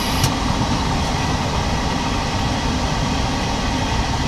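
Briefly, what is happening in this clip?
Vacuum OCA laminating machine running steadily while it presses and laminates a smartphone screen.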